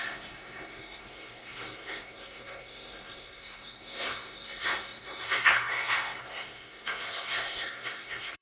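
Cicadas buzzing in a steady, high-pitched drone that fades about six and a half seconds in, with scattered short knocks and scrapes from work going on across the street.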